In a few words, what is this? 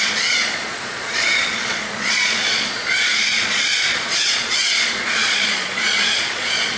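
bird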